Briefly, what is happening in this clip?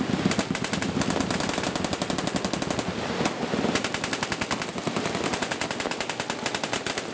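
Many machine guns firing full-auto together from a firing line, their overlapping bursts running into one continuous barrage of gunfire.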